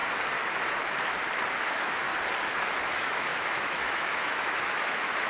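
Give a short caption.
Large audience applauding.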